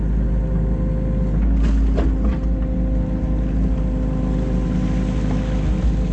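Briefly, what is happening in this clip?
New Holland Kobelco E50.2 mini excavator's diesel engine running steadily under working load, heard from the cab, its note shifting as the hydraulics take the boom and bucket through their moves. A few knocks come from the digging gear.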